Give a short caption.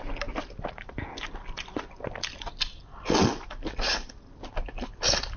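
Close-miked eating sounds: wide flat noodles in chili-oil sauce slurped and chewed. Many short chewing and biting sounds, with several longer slurps.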